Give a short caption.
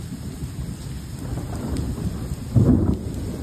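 Thunder rumbling on and on over steady heavy rain.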